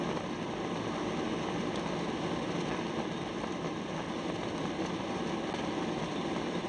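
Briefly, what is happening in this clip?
Boeing 737-800's CFM56-7B jet engines at high thrust, heard from inside the cabin during the takeoff roll as one steady, loud, even noise.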